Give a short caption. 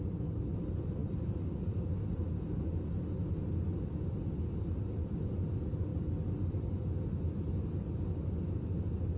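Jet airliner cabin noise while climbing out after takeoff: a steady low rumble of the engines and rushing air heard through the fuselage, with a faint steady high tone above it.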